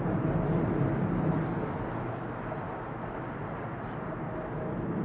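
Boeing 777 twin-engine jet airliner climbing out after takeoff: a low, steady roar of jet engine noise that dips slightly and swells again near the end.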